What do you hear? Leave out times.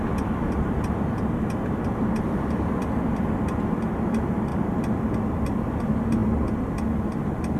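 Cabin noise of a 2015 Mercedes-Benz C220d (W205) on the move: steady four-cylinder diesel engine hum with tyre and road noise.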